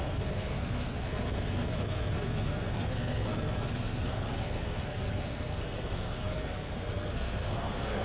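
A motorcycle engine idling steadily.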